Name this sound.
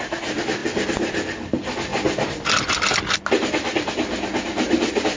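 shoe brush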